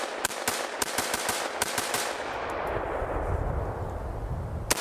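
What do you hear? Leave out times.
Smith & Wesson M&P15 AR-15 firing Tula 55-grain .223 steel-case rounds in rapid semi-automatic fire during a mag dump.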